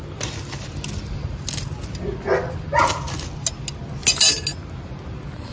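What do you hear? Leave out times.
Metal fire tongs clinking and scraping against burning wood and embers in a clay stove's firebox as the fire is rearranged.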